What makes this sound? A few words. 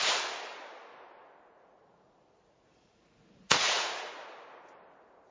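rifle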